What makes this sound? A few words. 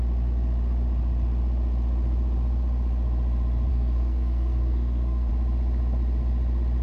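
excavator engine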